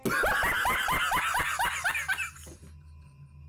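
A man laughing hard in rapid falling bursts, about five or six a second, for roughly two seconds. The laughter stops and leaves a faint steady hum.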